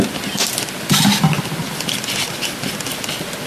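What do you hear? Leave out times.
Small blade chopping tiny slices off a rod of baked polymer clay on a hard work surface: a series of sharp, irregularly spaced clicks as the blade cuts through and taps the table.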